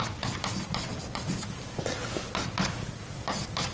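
Chalk writing on a blackboard: faint, irregular taps and short strokes of the chalk as words are written.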